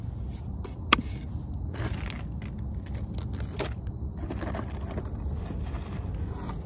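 A wooden cutting board being handled on a wooden table: one sharp knock about half a second in, then lighter knocks and soft rustling and scraping.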